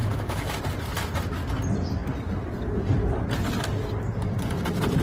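A pigeon or dove cooing softly a few times over a steady low hum, with faint rustling as wood shavings are poured into a paper bag.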